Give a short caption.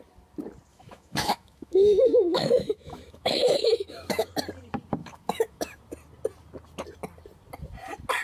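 Children coughing and spluttering after gulping down a glass of a foul-tasting mix of cola and fruit juice.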